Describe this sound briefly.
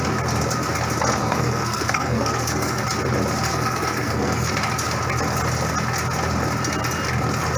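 Coconut shell and wood bark grinder machine running steadily under load. Its motor hums beneath a dense, even crackling rattle of material being ground into powder.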